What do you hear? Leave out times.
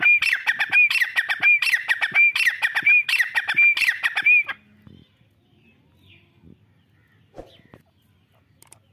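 Grey francolin (teetar) calling.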